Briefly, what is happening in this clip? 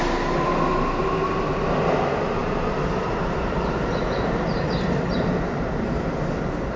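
Electric commuter train pulling out of the platform: its motors give a whine that rises steadily in pitch as it speeds up, over a steady rumble of the train moving.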